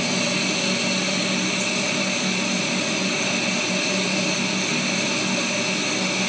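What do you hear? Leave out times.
A steady, unchanging hiss with a faint low hum under it, like a fan or other machine running.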